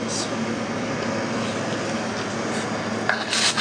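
Steady low background hum with a faint tone in it, then about three seconds in a short rustle as pizza is torn from its cardboard box.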